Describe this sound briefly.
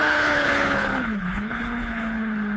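Superbike engine running hard at high revs.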